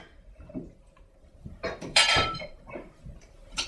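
Wooden dining chairs scraping and knocking against the table and floor as two people get up and push them in. There are a few separate knocks, with the loudest scrape about two seconds in.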